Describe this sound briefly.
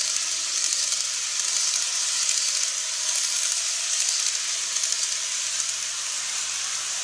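N-gauge model trains running on the layout's track: the small motors and wheels make a steady, high hissing whir.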